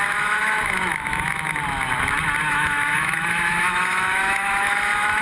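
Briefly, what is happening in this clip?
Iame X30 125cc two-stroke kart engine at racing speed, heard onboard.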